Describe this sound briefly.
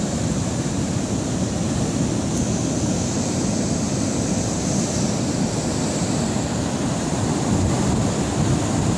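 Heavy Pacific storm surf breaking and washing over a rocky beach: a steady, low rush of crashing waves.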